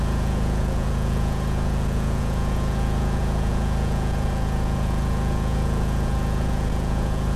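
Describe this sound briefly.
Steel Green sprayer-spreader's Vanguard 21 hp V-twin engine running steadily at a constant speed.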